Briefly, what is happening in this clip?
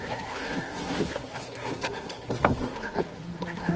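Racing keelboat deck noise as the jib sheet is worked: short squeaks of line running through blocks, scattered clicks and knocks of hardware, over wind and water noise.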